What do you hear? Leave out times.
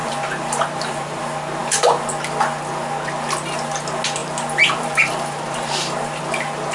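Pekin ducklings paddling and dabbling in shallow bathtub water, making scattered small splashes and drip-like ticks.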